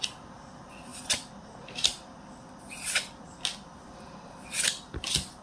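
Trading cards being leafed through one at a time, each card slid off the stack with a short, soft swish of card on card; about eight swishes at irregular intervals.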